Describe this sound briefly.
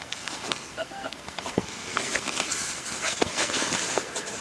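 Fabric of a Flektarn poncho half shelter rustling as a hand works its pocket flap and button, with a few light clicks.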